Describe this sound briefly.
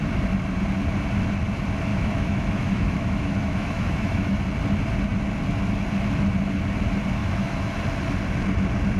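Honda motorcycle engine running at a steady highway cruise, a constant hum under the rush of wind and road noise. The wind buffets the chest-mounted microphone.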